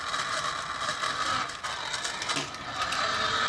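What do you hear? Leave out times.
Radio-controlled toy Datsun 280Z's small electric motor and plastic gearbox running with a fast, steady clatter as the car answers the transmitter signal.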